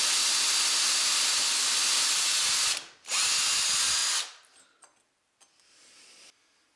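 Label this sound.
drill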